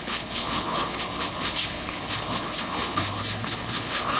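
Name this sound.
pencil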